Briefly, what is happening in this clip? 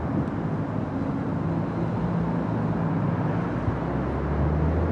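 Urban road traffic: steady tyre and engine noise from passing vehicles.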